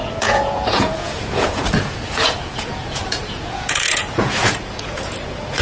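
Metal clinks and clanks from a wrench on a cassette lockring tool and a bicycle's steel cassette being slid off the rear hub's freehub. About half a dozen separate clicks, the loudest about half a second in with a short metallic ring, and a brief jangle of sprockets about four seconds in.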